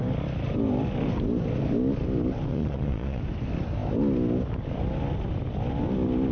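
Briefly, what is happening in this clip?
Dirt bike engine revving up and down as the throttle is worked, its pitch rising and falling again and again.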